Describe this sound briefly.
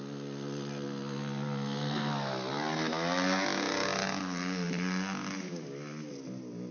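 Dirt bike engine running and revving, getting louder as it comes closer.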